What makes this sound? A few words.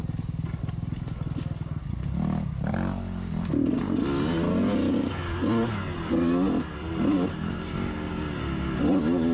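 dirt bike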